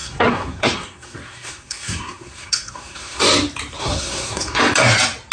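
Sounds of a meal at a shared table: spoons and chopsticks knocking against bowls and a metal tray, mixed with the mouth noises of eating, in a string of short sharp sounds at irregular moments.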